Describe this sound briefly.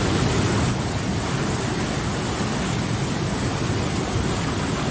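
Whitewater rapids of a mountain stream: a steady rush of water churning over boulders.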